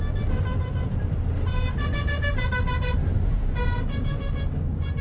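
A vehicle horn honking in several blasts that shift in pitch, loudest about two to three seconds in and again about four seconds in. Underneath is the steady low rumble of the truck's engine and road noise.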